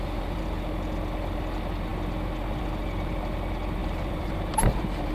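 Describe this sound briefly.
Concrete mixer truck's diesel engine idling low.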